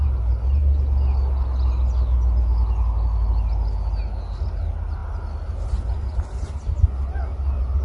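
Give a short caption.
Low wind rumble on the microphone in open country, with small birds chirping here and there in the distance.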